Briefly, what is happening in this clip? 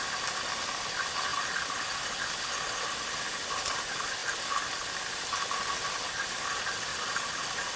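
Bathroom faucet running into a sink while makeup brushes are rinsed under the stream, a steady splashing hiss.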